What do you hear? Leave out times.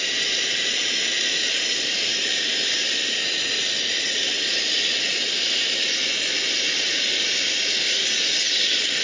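Backpacking stove burner hissing steadily while it melts snow for water, with a few brief rustles of nylon sleeping-bag fabric.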